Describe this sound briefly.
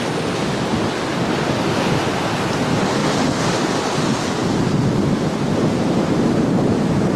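Black Sea surf breaking and washing through the shallows, with wind buffeting the microphone.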